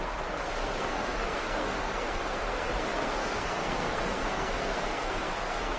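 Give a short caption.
River water flowing steadily, an even rushing with a low rumble underneath.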